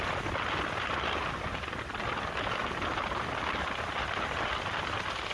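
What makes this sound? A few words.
wind and waves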